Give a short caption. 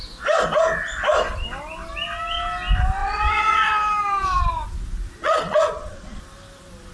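Two domestic cats yowling at each other in a territorial standoff before a fight.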